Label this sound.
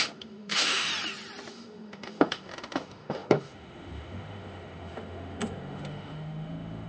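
cordless drill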